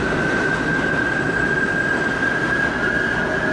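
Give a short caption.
R160 subway train pulling into an underground station.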